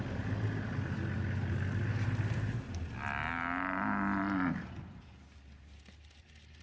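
A Cape buffalo gives one loud bellow lasting about a second and a half, falling slightly in pitch: a distress call from a buffalo under attack by lions. Before it, a vehicle engine runs steadily and stops about three seconds in.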